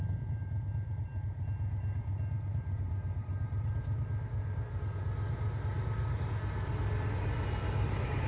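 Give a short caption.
Container freight train passing at speed: a steady low rumble.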